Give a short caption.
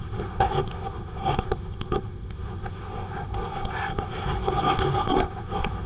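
Tandem paraglider touching down on grass: the harness and bodies bump and scrape across the ground, with a run of knocks and rustling.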